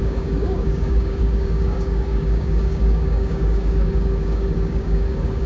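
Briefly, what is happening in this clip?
Cabin sound of an Airbus A319-132 taxiing: steady rumble from its IAE V2500 engines and the wheels rolling on the taxiway.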